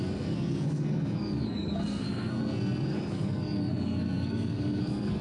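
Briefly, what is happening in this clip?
Interior sound of a Bustech CDi double-decker bus: the engine runs with a steady high-pitched whine over its rumble.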